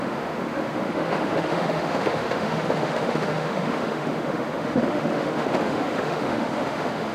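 River water rushing over rocks in a small cascade, a steady hiss, with one brief sharp sound about five seconds in.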